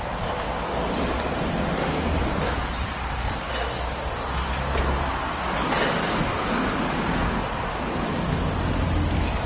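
Steady rumble of street traffic and wind on an action camera's microphone as a trials bike rolls slowly along a concrete ledge, with no sharp landings or impacts.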